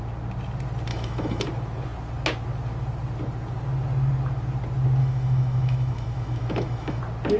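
A few light clicks of alligator-clip test leads being handled and clipped together, the sharpest about two seconds in, over a steady low hum.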